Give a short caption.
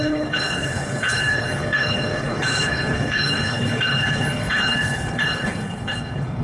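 NJ Transit commuter train pulling into a station.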